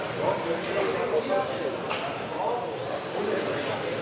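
Radio-controlled electric touring cars racing round an indoor track, their motors making a high whine that rises and falls as the cars speed up and brake through the corners, with voices in the hall behind.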